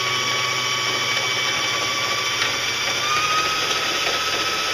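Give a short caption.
Electric sewing machine motor running the bobbin winder with the needle disengaged, winding thread onto the bobbin.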